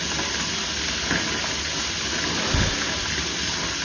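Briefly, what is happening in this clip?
Steady hiss of running water, starting suddenly and holding even throughout.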